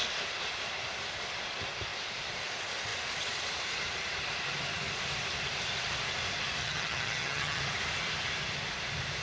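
Peppercorn A1 Pacific steam locomotive 60163 Tornado running light with a steady hiss of steam. A low rumble builds from about four and a half seconds in as the engine draws nearer.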